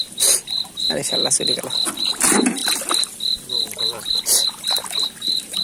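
Crickets chirping in a steady high pulse, about three chirps a second, with muffled voices and a few sharp clicks or knocks mixed in.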